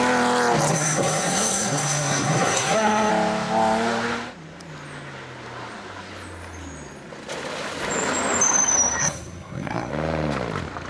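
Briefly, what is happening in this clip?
Rally cars at full throttle, one after another, engines revving hard and stepping through gear changes.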